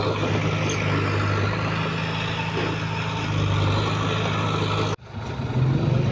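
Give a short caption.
Heavy earthmoving machinery engines running steadily.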